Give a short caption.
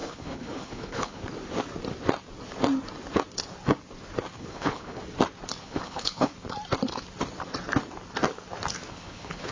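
Crushed ice being bitten and chewed: a dense, irregular run of sharp crunches throughout.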